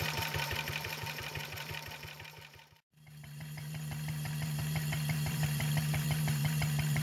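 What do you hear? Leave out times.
1939 Lister D single-cylinder stationary engine running steadily on paraffin under the load of a belt-driven blower, a fast even clatter of firing strokes.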